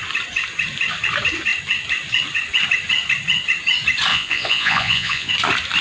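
A calling animal: a rapid, even run of short high chirps, several a second, that goes on for several seconds and stops near the end. A few sharp clicks from handling are mixed in, the loudest about four seconds in.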